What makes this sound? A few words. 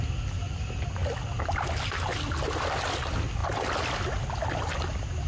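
water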